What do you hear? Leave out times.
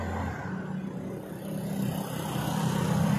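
Road traffic on a multi-lane highway.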